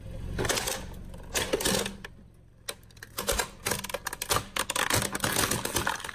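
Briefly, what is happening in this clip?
Car tyre rolling over and crushing brittle objects: a string of sharp cracks and snaps over the low, steady running of the car's engine.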